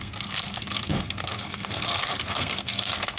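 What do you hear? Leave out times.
Crinkling and rustling of something being handled.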